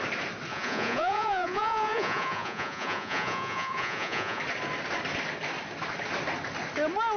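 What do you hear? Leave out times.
Hail and rain falling steadily on a concrete yard, a constant hiss. High-pitched voices call out several times over it.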